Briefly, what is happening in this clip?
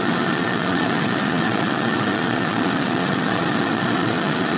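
Cessna 172SP's four-cylinder Lycoming IO-360 engine and propeller running steadily in flight, heard from inside the cockpit as a constant drone with a low hum and a wash of airflow noise.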